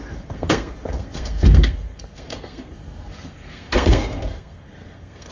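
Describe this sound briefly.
Glass-paned wooden door being pushed open and shut.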